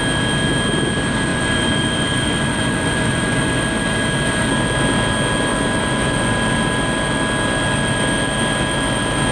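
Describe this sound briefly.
Helicopter in flight heard from inside the cabin: a steady engine and rotor noise with a constant high whine.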